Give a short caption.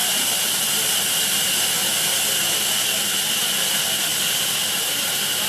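Sawmill band saw running steadily as logs are fed through it: a constant hiss with a steady high tone in it.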